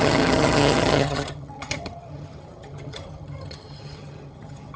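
Industrial lockstitch sewing machine running steadily, sewing a long gathering stitch along the fabric edge, then stopping abruptly about a second in; a few small clicks of handling follow.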